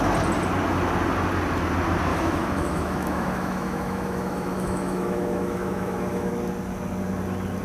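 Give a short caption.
Light helicopter flying overhead: the steady drone of its engine and two-bladed rotor, swelling and easing slightly as it moves across the sky.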